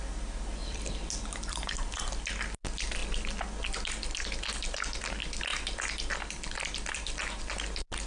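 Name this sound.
dog eating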